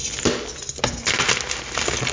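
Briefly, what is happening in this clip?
Fresh Picsil gym chalk blocks being squeezed and crumbled in bare hands: a dense, irregular run of dry crunches and sharp cracking snaps as the blocks break into chunks and powder.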